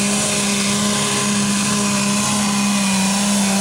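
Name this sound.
tractor engine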